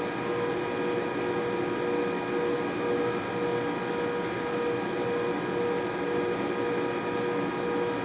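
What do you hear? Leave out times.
A British Rail Class 92 electric locomotive standing with its on-board equipment running: a steady electrical hum made of several held tones, one low tone the strongest.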